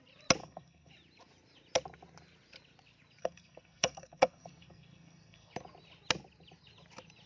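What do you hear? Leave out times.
A hand-forged steel survival knife chopping through meat and bone on a wooden stump block.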